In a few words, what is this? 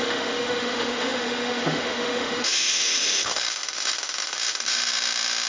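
TIG welder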